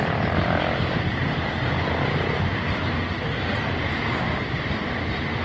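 Long freight train of grain hopper wagons rolling past below, a steady rumble with no let-up.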